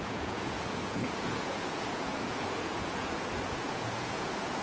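Indian Ocean surf breaking on a sandy beach: a steady, even rush of waves.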